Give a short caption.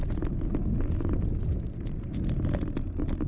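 Wind buffeting the microphone of a handlebar-mounted camera on a moving bicycle, a constant low rumble, with irregular rattles and knocks as the bike rolls over bumpy paving.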